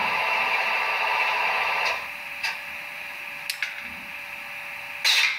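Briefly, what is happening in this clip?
Sound decoder of a Piko H0 model of a DB class 115 electric locomotive playing its engine sound at standstill.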